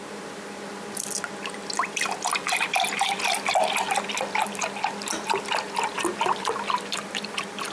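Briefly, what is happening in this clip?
Orange juice being poured into a glass.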